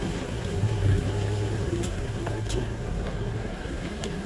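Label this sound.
machine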